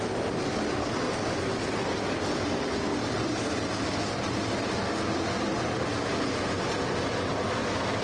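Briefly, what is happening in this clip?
Dirt-track stock cars: first a steady low engine drone from cars rolling slowly.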